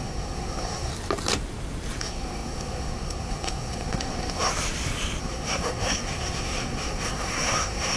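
Close-up paper-crafting sounds: a sharp click about a second in, then from about halfway a soft scratchy rustle of a small paper sticker being set and pressed onto a kraft-paper journal page with metal tweezers.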